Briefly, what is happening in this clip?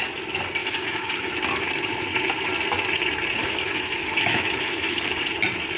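Metal ladle stirring hot tomato sauce in a stainless steel pot.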